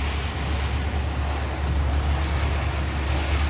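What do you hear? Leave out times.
Motorboat cruising slowly: a steady low engine hum under the splash and hiss of water along the hull, with wind gusting on the microphone.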